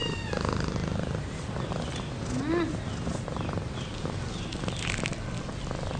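Domestic cat purring faintly, a steady low rumble.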